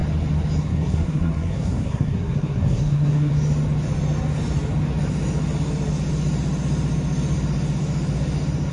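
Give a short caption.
Northern Class 150 diesel multiple unit heard from inside the carriage while under way: the underfloor diesel engine running with wheel and rail noise.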